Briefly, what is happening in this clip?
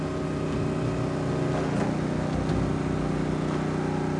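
Wolfe Ridge Pro 22C log splitter's gas engine running steadily under hydraulic load, with now and then a sharp crack or knock as the wedge splits a round of firewood.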